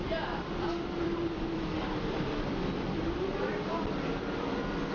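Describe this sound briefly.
Inside a 2011 Gillig Advantage transit bus, the drivetrain runs with a steady whine over a low road rumble.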